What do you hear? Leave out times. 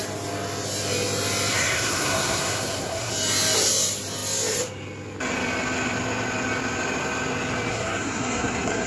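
Crankshaft grinding machine running: a steady motor hum with a rushing, filing-like hiss from the spinning grinding wheel.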